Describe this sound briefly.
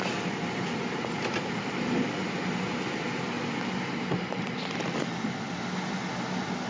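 Steady mechanical hum of tunnel car wash machinery, heard from inside a car's cabin.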